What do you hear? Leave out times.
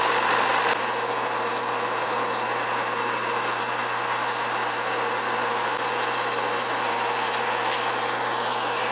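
Benchtop belt sander running with a steady motor hum while a small wooden lure blank is pressed and rubbed against the moving abrasive belt to round its corners.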